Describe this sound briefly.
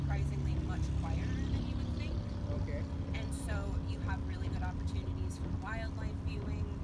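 Steady engine and road drone heard inside the cabin of a moving Chevrolet van at highway speed, with faint, indistinct talk over it.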